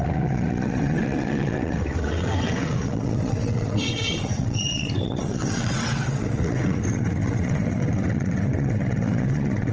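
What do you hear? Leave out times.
Street traffic: a steady, loud hum of small motorcycle and rickshaw engines, heard from a moving vehicle.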